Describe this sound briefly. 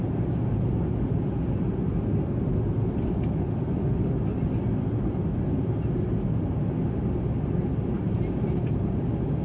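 Steady airliner cabin noise: a low, even rush of air from the cabin ventilation, with passengers' voices in the background and a few light clicks and knocks.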